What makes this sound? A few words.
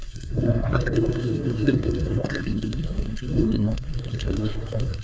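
water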